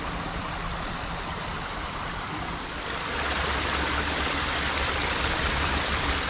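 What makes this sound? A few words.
running water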